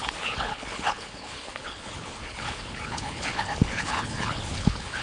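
A dog making short, scattered vocal sounds, with two dull thumps in the second half.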